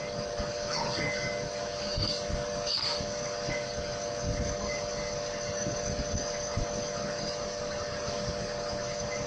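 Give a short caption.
A steady background hum made of several constant tones, with a few faint, scattered clicks.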